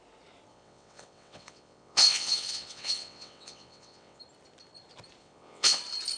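Two disc golf putts striking the metal chains of a basket, each a sudden jangle of chains that rings on and dies away, the second about three and a half seconds after the first.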